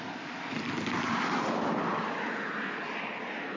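A vehicle passing by: its noise swells to a peak about one and a half seconds in, then eases off.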